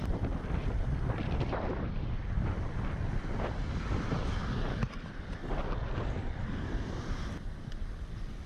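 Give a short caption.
Wind rushing over a handlebar-mounted GoPro's microphone on a moving road bicycle, with motor traffic passing on the road.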